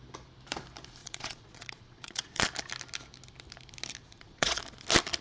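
Foil trading-card pack wrapper being torn open and crinkled by gloved hands: irregular crackles and tearing starting about half a second in, loudest about two and a half and four and a half seconds in.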